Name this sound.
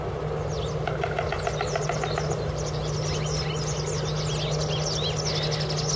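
songbirds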